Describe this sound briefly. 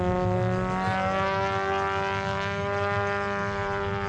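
Giant-scale RC aerobatic plane's engine and propeller running through aerobatic passes.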